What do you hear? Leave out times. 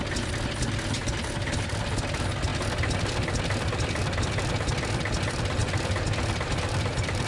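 Kubota-built Hatz E90L air-cooled single-cylinder diesel (667 cc) in a circa-1962 Kubota L12 tractor, idling steadily at an even, unchanging speed.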